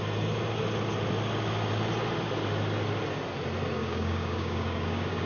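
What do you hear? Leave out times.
Case backhoe loader's diesel engine running steadily.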